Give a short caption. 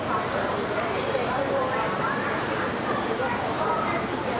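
Many children's voices talking and calling out over one another in an echoing hall, a steady babble with no single speaker clear.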